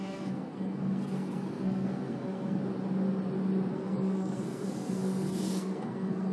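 EDI-refurbished Comeng electric train standing at the platform, its onboard equipment giving a steady low hum. Short hisses of compressed air come near the start and about half a second in, and a longer, louder hiss comes about four and a half seconds in.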